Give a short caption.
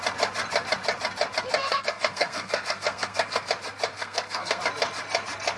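Electric-motor-driven chaff cutter chopping green fodder.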